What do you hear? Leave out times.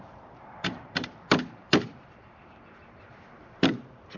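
Pneumatic framing nailer firing nails into wooden wall framing: about eight sharp shots, in quick bunches of two to four with pauses between.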